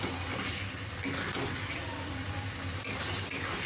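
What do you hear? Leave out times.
Metal spatula stirring and scraping chicken in thick masala gravy in a wide metal pan.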